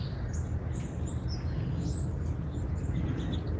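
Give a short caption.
Several songbirds chirping and singing, with short calls and trills scattered throughout, over a steady low background rumble.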